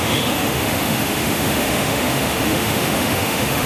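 Rain-swollen, muddy forest river rushing over boulders in rapids: a steady, even noise of white water.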